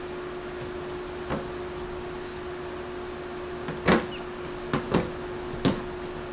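Scattered short knocks and clunks from a plastic rooftop cargo box being handled, the loudest a little past the middle, over a steady hum.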